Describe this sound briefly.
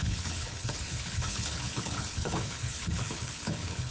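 Potato chunks sizzling in butter in a stainless steel pan, stirred and turned with a spatula that scrapes and taps against the pan again and again over a steady frying hiss.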